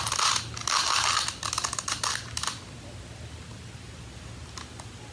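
Plastic Rubik's-style puzzle cube being twisted quickly by hand: a dense run of clicks and rattles from the turning layers for about three seconds, then only a few faint clicks.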